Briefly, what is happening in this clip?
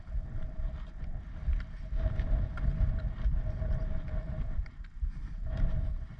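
Wind buffeting the microphone as a hiker walks, with footsteps and trekking-pole tips tapping irregularly on a tarmac lane.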